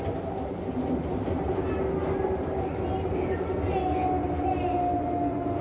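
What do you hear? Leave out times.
Tram running, heard from inside the passenger cabin.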